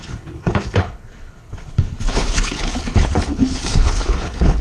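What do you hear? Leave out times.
Hands rummaging in a cardboard shipping box.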